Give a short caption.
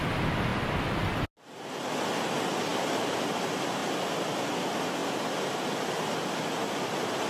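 Steady rush of falling and running water.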